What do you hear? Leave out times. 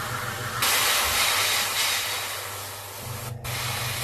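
Airbrush spraying paint with a steady hiss over a low hum.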